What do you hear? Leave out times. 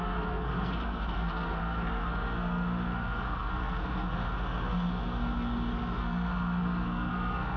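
1968 MGB GT's four-cylinder B-series engine run hard at racing speed, loud and continuous.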